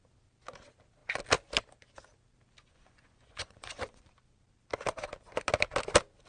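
Computer mouse clicking over near silence: a few sparse faint clicks, then a quick run of clicks in the last two seconds.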